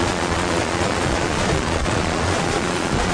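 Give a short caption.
Steady rushing of water in a mountain stream, an even hiss with no separate splashes or strokes.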